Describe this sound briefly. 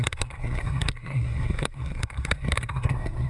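Mountain bike rolling over a dirt and gravel trail, heard through a camera mounted on the bike: a steady rumble from the knobby tyres with frequent rattles and knocks from the bike over bumps.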